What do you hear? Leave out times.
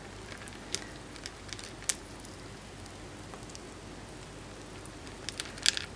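Pet rats rooting for peas among pebbles in a glass dish: scattered small clicks and taps of stones against glass, a few single ones.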